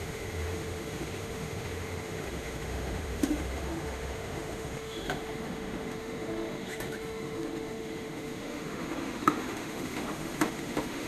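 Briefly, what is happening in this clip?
Kachoris deep-frying in hot oil in a kadai, a steady sizzle.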